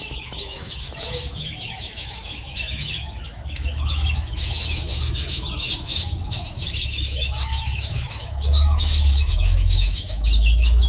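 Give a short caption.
Continuous outdoor chorus of high-pitched chirping, made of rapid pulsing trills that overlap, with an uneven low rumble on the microphone underneath.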